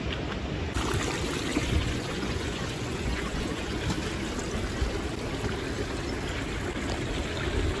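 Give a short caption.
Running water of a mountain stream flowing steadily.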